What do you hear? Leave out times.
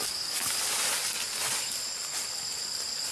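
Steady high-pitched insect chorus, a continuous shrill drone at two pitches, with scattered sharp clicks and knocks over it.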